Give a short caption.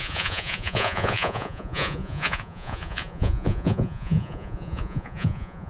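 Irregular clicks and knocks as an Aquor hot-and-cold hydrant is handled and pushed into its wall inlet, its plastic and metal parts bumping and seating.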